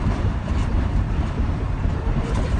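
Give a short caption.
Heavy diesel truck running at freeway speed, heard from inside the cab: steady engine note and road noise.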